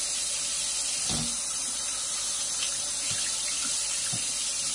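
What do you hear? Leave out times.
Kitchen faucet running steadily into a stainless steel sink as shrimp are rinsed under the stream.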